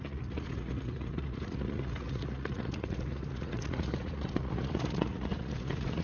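Wind buffeting the microphone: a steady low rumble, with scattered small crackles on top.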